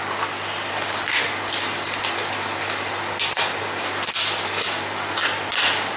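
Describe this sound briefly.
Hands handling a smartphone and its packaging.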